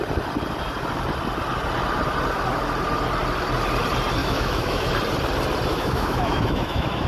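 Steady vehicle engine and road noise, a low rumble without any single clear event.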